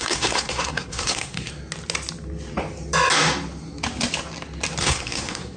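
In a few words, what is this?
foil packet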